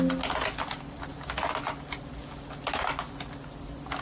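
Computer keyboard being typed on in short bursts of keystrokes with pauses between: a cluster at the start, another just before the second mark, one around three seconds in and a few more near the end.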